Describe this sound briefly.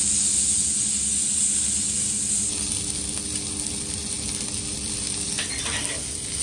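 Steak sizzling as it is laid down on a hot, oiled flat-top griddle.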